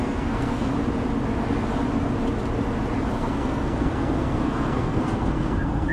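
Steady road and engine noise inside a van's cab while driving at road speed.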